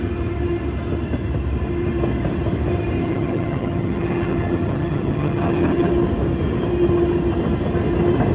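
Freight train cars (tank cars, covered coil cars and boxcars) rolling past at close range: a steady, loud noise of steel wheels running over the rails. A steady-pitched wheel squeal comes and goes several times.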